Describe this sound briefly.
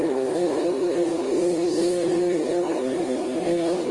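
Mud-run truck's engine held at high, steady revs.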